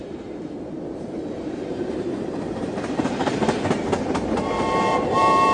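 Toy steam locomotive and cars running on a model track, a clicking rumble that grows steadily louder as the train approaches. About four seconds in, the locomotive's built-in whistle sounds a steady chord-like blast.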